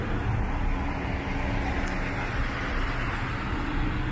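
Steady road and traffic noise: a constant low rumble of tyres and engines, with oncoming cars going by in the other lane.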